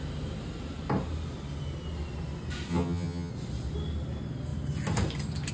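Plastic clicks and knocks from the filter access cover at the bottom front of a Samsung front-load washing machine being handled and pressed to pop it open: a single knock about a second in, another about three seconds in, then a quick cluster of clicks near the end.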